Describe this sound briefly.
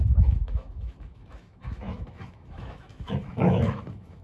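Two dogs, a Labrador and a Cocker Spaniel pup, play-fighting.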